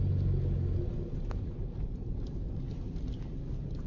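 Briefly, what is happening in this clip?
Four-wheel-drive vehicle driving on a dirt track, heard from inside the cabin: a steady low rumble of engine and tyres.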